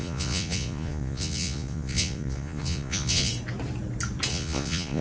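Eating with the hands: fingers mixing rice and curry on metal plates, with scattered light clicks, squishes and wet chewing sounds.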